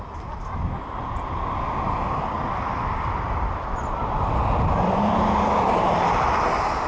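Expressway traffic running alongside, with a passing vehicle swelling to its loudest about four and a half to five and a half seconds in and then fading. A constant low rumble lies underneath.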